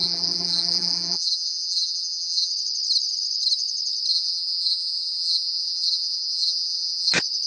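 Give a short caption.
Crickets chirping.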